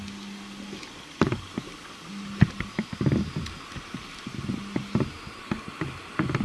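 ČD class 814 Regionova diesel railcar rolling slowly through station points, its wheels giving irregular clicks and clunks over the switches and rail joints, with a low hum that comes and goes.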